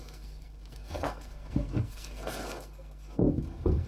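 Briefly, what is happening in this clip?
Hands working a self-adhesive strip along the inside of a wooden frame: rustling and crinkling of the strip and its backing, with scattered light clicks.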